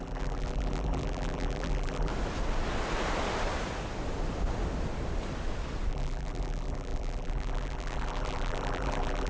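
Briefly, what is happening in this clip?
Wind buffeting the microphone over the rush of short, choppy seas washing past a sailboat sailing upwind.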